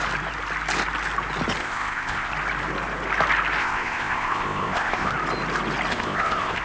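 Steady hissing background noise with a constant low hum, and a few faint clicks and rustles from hands handling the bark of a bark canoe.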